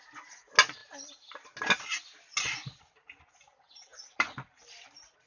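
Metal spatula knocking and scraping against a black wok as chicken soup is stirred: about five sharp clinks at uneven intervals, with quieter scraping between.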